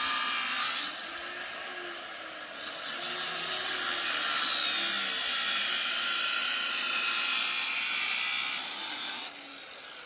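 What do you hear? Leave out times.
Angle grinder cutting through steel rebar jutting from a concrete wall top, the motor pitch sagging and recovering under load. The cutting goes in three loud bouts.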